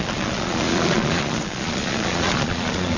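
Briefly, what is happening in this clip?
Off-road 4x4's engine running at low revs, its pitch rising and falling as it crawls along a rutted mud track, under a steady rushing noise with occasional knocks from the vehicle over the ruts.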